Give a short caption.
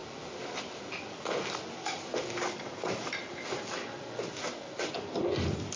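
A wooden door being handled and opened, with steps: a run of irregular knocks and clicks.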